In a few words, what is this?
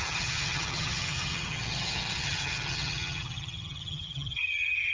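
rumble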